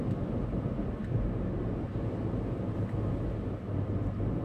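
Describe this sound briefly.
Car driving, heard from inside the cabin: a steady engine hum under tyre noise on a wet road.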